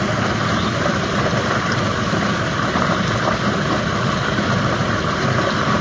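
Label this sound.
background noise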